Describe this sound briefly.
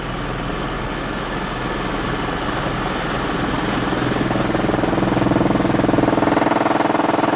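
Helicopter engine and rotor running in flight, heard from inside the cabin: a steady, loud drone with a thin high whine.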